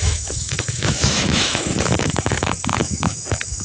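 Footsteps swishing and crackling through grass, irregular and busiest in the second half, over a steady high-pitched drone of insects.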